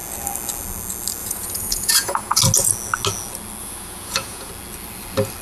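Soldering at a 1/4-inch jack's ground tab: faint scattered ticks and crackles from the iron tip, solder and metal tab, with a cluster of them about two to three seconds in and a few single ticks after.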